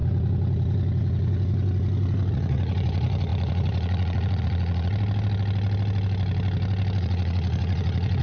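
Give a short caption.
383 stroker small-block Chevy V8 in a mud truck, running on seven cylinders with one cylinder dead from a spark fault.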